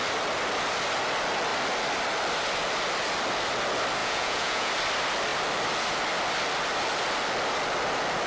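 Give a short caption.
English Electric Lightning's twin Rolls-Royce Avon turbojets on a ground run.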